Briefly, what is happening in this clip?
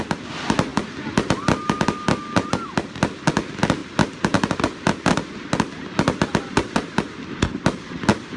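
Fireworks display in a dense barrage: many shells bursting in rapid succession, a near-continuous stream of cracks and bangs.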